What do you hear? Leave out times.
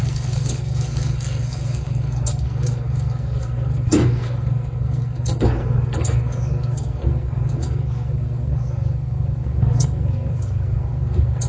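A plastic bag crinkling and rustling as it is handled, in scattered crackles, over a steady low hum.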